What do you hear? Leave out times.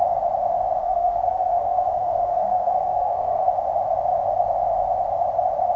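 Steady, muffled underwater hiss picked up by a waterproof camera submerged in a creek. It is a constant narrow midrange rush, with a handful of faint soft sounds underneath it.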